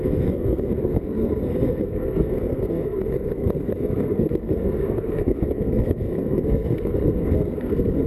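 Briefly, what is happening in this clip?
Wind rushing over an action camera's microphone on a bicycle descending at about 45 km/h: a loud, steady low rumble with no breaks.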